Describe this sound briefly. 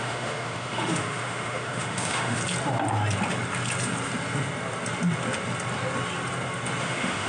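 Hands scrubbing a Belgian Malinois's wet, soapy coat, with squishing and splashing of water and scattered sharp clicks and knocks, a few louder ones.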